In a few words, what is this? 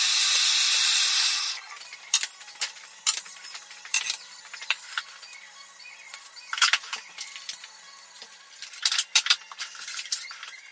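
hiss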